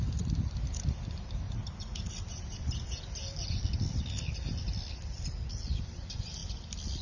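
Outdoor lakeside ambience: wind rumbling on the microphone, with faint high chirps and clicks scattered through it.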